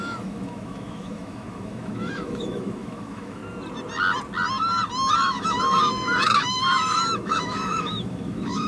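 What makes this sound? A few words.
crane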